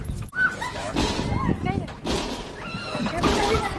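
Short, high-pitched yips and whines from a dog, among scattered background voices.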